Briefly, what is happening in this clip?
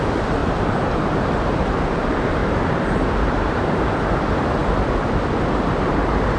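Steady rush of river water flowing over a riffle.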